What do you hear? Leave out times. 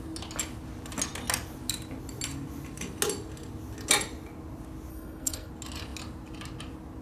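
Wrenches clicking and clinking on the valve adjuster of a 1949 Harley-Davidson panhead engine as the valve clearance is reset.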